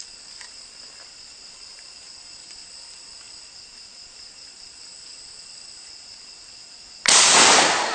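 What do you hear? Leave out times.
A steady, high insect chorus of crickets or cicadas, with a few faint ticks.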